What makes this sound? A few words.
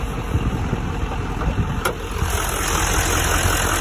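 truck engine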